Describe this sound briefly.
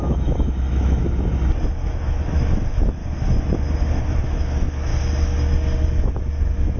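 LIRR DM30AC dual-mode locomotive running on diesel, its EMD 12-710 engine making a deep, steady drone, with irregular clicks and knocks from the train on the rails.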